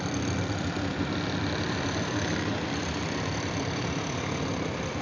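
V8 engine of a modified pulling tractor idling steadily at the starting line.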